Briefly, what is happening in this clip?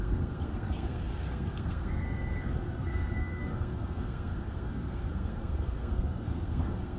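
Steady low rumble of outdoor background noise.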